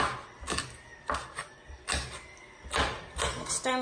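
Kitchen knife slicing green beans on a wooden cutting board: about six sharp chops of the blade against the board, unevenly spaced.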